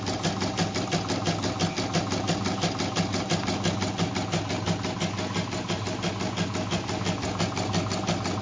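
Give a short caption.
CNY portable computerized embroidery machine stitching out a test design: a steady, fast, even clatter of needle strokes.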